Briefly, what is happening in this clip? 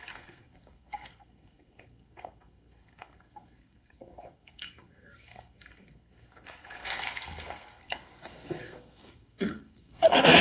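A person drinking from a tumbler with small mouth and swallowing sounds and light handling clicks.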